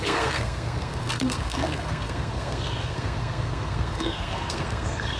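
Kayak paddle dipping and splashing in a calm creek, with a sharp knock a little under one and a half seconds in, over faint running water.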